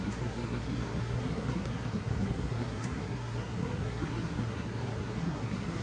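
A steady low rumble with a faint hum in it, holding an even level throughout. A few faint light ticks sit on top, fitting a metal fork against a bowl.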